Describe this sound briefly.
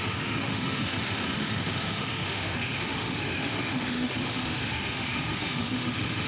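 Express train's LHB passenger coaches rolling past at speed, a loud steady rush of wheels on rails.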